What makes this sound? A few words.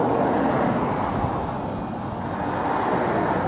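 ambient noise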